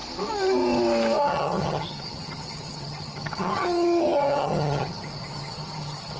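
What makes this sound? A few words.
lion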